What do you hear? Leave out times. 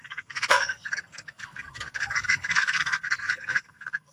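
Small clicks and rubbing scrapes from hands handling insulated wires and a metal alligator clip while a rubber boot is pushed onto the clip.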